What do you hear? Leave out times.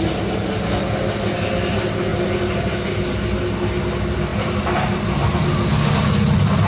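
Knocks and clinks as a glass pane and a rubber glazing gasket are handled against an aluminium window frame.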